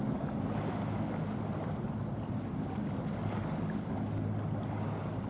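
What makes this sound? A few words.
ship engine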